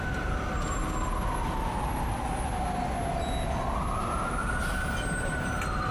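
A single tone gliding slowly down in pitch over about three seconds, rising again about four seconds in and starting to fall once more near the end, over a steady low rumble and hiss.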